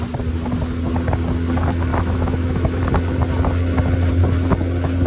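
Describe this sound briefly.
Outboard motor running at steady speed, driving a small aluminium skiff over the water, with wind buffeting the microphone and frequent short knocks from the hull on the small waves.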